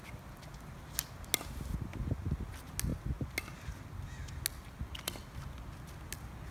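Pickleball rally with homemade plywood paddles: the plastic ball pops sharply off the paddles and the asphalt court about once a second, at irregular intervals. Wind rumbles low on the microphone.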